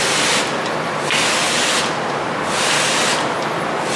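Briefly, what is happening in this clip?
Water sprayer misting water onto a motorcycle saddlebag in about five short hissing bursts, with a few sharp clicks between them. This is a water-beading test of a freshly applied ceramic (glass) coating.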